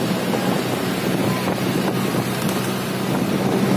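Steady engine drone of a moving vehicle, heard from inside through an open window, with wind buffeting the microphone.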